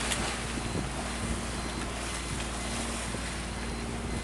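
Steady rush of wind on the microphone and water along the hull of a small sailing yacht under way, over a steady low hum from its engine.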